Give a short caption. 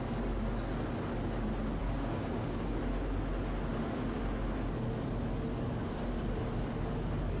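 Class 60 diesel-electric freight locomotive 60 001, with its eight-cylinder Mirrlees engine, running steadily as it hauls a train of steel wagons slowly past, a continuous even engine hum with a few faint high wheel ticks.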